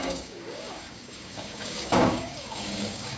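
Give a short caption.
Kitchen tap running into a steel sink as dishes are washed.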